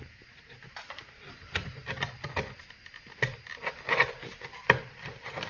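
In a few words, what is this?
cat scratching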